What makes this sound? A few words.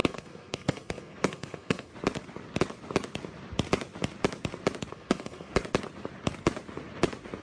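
fireworks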